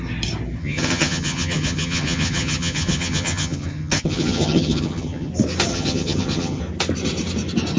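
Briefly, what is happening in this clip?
Eraser rubbed quickly back and forth on paper, rubbing out pencil lines, in rapid scratchy strokes with a few short pauses.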